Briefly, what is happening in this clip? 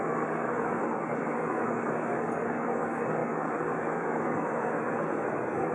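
Steady cabin noise inside an Airbus A320 in flight: an even rush of engine and airflow heard from a window seat over the wing, with a faint low steady hum under it.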